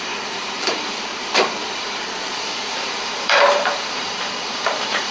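Cookware and utensils being handled: several scattered knocks and clinks, the loudest about three and a half seconds in with a short metallic ring, over a steady faint hiss.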